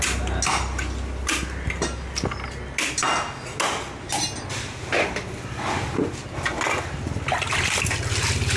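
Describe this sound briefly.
Large fish-cutting knife chopping a yellowfin trevally on a wooden log block: irregular sharp knocks as the blade strikes through the fish into the wood, with scraping between strokes.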